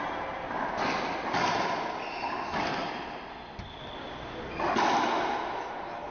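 Racquetball rally: the rubber ball cracking off racquets and the court walls, a few sharp hits that echo in the enclosed court, with a quiet spell in the middle and the loudest hit about four and a half seconds in.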